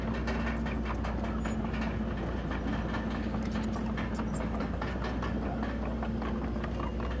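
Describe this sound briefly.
Heavy diesel earth-moving machinery running steadily: a deep engine drone with frequent clatter and knocks.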